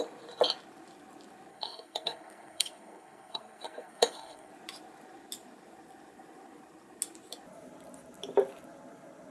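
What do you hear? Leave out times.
Knife and fork cutting through cheese-topped pizza toast on a ceramic plate: scattered light clicks of cutlery against the plate and crunches of the toasted bread crust.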